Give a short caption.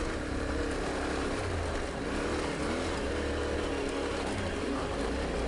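Yamaha Ténéré 700's parallel-twin engine pulling uphill on a stony off-road track, its pitch rising and falling with the throttle.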